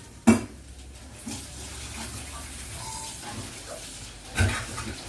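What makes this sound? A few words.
tap water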